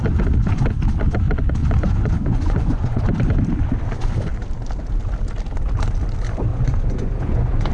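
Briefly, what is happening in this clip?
Mountain bike riding fast over a rough trail: tyres rolling and crunching over the ground, with frequent sharp clicks, knocks and rattles from the bike. Heavy wind buffets the microphone, giving a steady low rumble.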